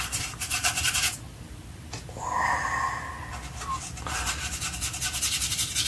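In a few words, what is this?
paintbrush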